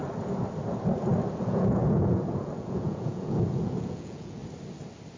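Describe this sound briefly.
Thunder rumbling in two long rolling peals.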